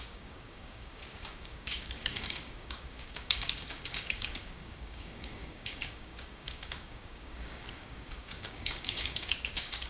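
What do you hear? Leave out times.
Computer keyboard typing, keystrokes coming in short irregular runs with small pauses between, over a steady low hum.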